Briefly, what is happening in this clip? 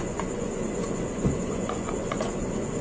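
Light taps and clicks of a metal rolling pin and fingers on a metal rolling board as a thin puri is rolled out and handled, over a steady high-pitched whine in the background.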